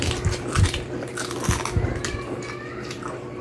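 Biting and chewing on a deep-fried pork knuckle (crispy pata), teeth gnawing the meat and skin off the bone, with irregular crunchy clicks and a few heavier bites.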